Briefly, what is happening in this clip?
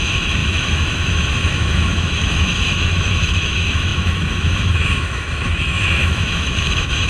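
Suzuki Bandit 1250S motorcycle riding at speed: steady wind noise over the microphone over a low road and engine rumble.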